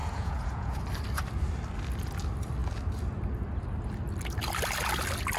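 Shallow lake water sloshing around a largemouth bass held by hand for release, ending in a louder splash near the end as the fish kicks free and swims off. A steady low rumble runs underneath.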